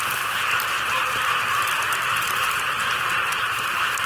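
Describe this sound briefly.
Steady rain falling, an even hiss with scattered light patter.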